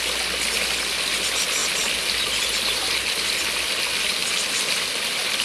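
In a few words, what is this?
water splashing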